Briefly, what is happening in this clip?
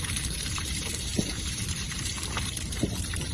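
Water pouring and trickling out of plastic gallon jugs, a steady hiss.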